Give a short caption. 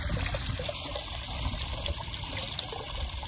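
Shallow creek water trickling steadily over rocks and through a rock-lined stream bed.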